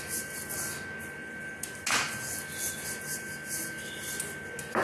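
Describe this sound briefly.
Wooden rolling pin rolling out a stuffed paratha on a floured board: a steady soft rubbing with a few short knocks of the pin against the board.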